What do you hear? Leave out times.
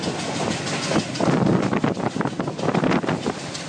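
Passenger train running at speed, its wheels clattering and rattling over the track, heard from an open carriage doorway.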